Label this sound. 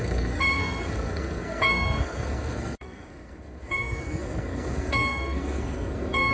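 crossing bell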